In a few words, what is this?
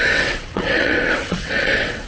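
breathing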